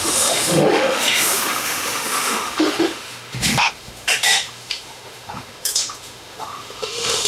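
Mouth sounds of someone eating, with sharp clicks of metal utensils against stainless-steel bowls, the loudest about three and a half seconds in. Near the end a spoon begins scraping through bibimbap in a steel bowl as it is mixed.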